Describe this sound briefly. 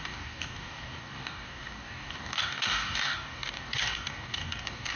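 A plastic 3x3 Rubik's cube being twisted by hand: quick clicks and clacks as its layers turn.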